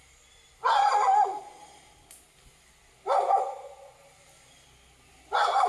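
A dog barking: three single barks spaced about two and a half seconds apart.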